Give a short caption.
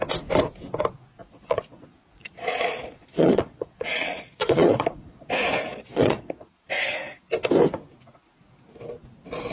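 Carving knife scraping lines into a red seal stone.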